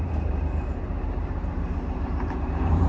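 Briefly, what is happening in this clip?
Chieftain tank's Leyland L60 two-stroke opposed-piston multi-fuel engine running as the tank is manoeuvred, revving up and falling back several times.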